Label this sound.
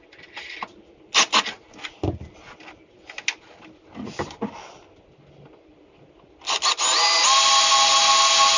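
cordless drill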